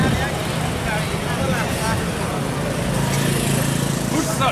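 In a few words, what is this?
crowd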